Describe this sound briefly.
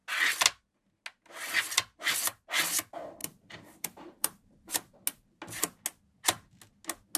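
Small neodymium magnetic balls clicking sharply as they snap onto one another, irregularly and many times, with stretches of the balls rubbing and rolling against each other and the table as rows are pushed into place.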